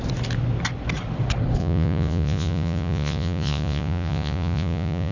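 Crumpled painter's masking tape crinkling and crackling in the hands in scattered short bursts, over a steady low mechanical hum.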